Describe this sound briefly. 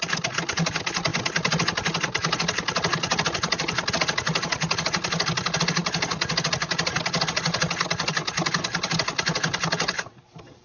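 Antique treadle sewing machine running fast in free-motion embroidery, a faint, rapid, even patter of needle strokes.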